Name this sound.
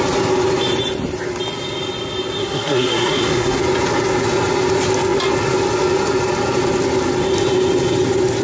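road traffic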